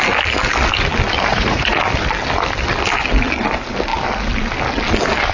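Boots crunching through deep snow in an irregular walking rhythm, with a low wind rumble on the microphone in a snowstorm.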